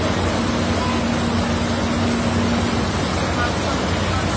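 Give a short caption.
Steady rush of water running down a log flume ride's channels into its splash pool.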